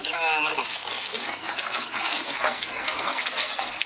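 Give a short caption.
Indistinct voices of people talking over a steady hiss.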